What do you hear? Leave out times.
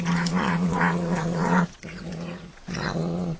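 A tabby cat growling over its food as it eats, a low wavering growl in several stretches broken by short pauses.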